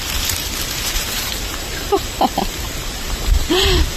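A woman's short, wordless vocal sounds: a few quick squeaks about two seconds in, then a rising-and-falling 'mmm', followed near the end by a kissing smack as a small mushroom is held to her lips.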